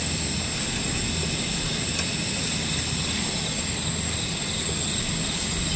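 Steady night ambience: a continuous high-pitched cricket trill over a low steady hiss, with a few faint light clicks.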